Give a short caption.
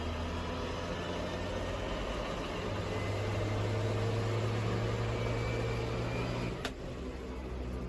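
JCB Fastrac 3185 tractor's diesel engine running under load at road speed, heard from inside the cab as the tractor picks up speed.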